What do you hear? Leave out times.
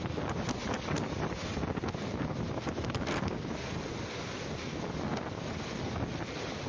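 Typhoon-force wind and driving rain blowing against the phone's microphone: a loud, steady rush with scattered crackles.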